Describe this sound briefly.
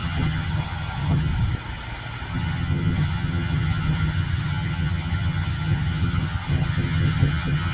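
Radio-controlled scale model F-15 Eagle jet's engine running at taxi power, a high whine that rises and falls slowly in pitch. Underneath it is an uneven low rumble of wind on the microphone.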